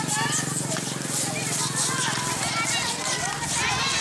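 Many children's voices chattering and calling out over one another while they play on a lawn, with a steady low hum underneath that eases off about three seconds in.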